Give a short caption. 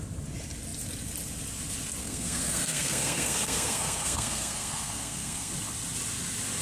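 Car driving on a wet, puddled street, heard from inside the cabin: a steady low engine and road rumble.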